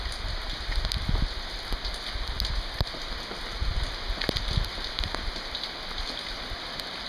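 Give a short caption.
Steady rain hissing on wet pavement, with scattered sharp taps of single drops landing close by.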